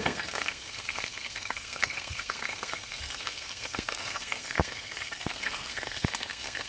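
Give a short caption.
Eggs and cheese frying in a skillet, just flipped: a steady crackling sizzle, with a few sharp clicks.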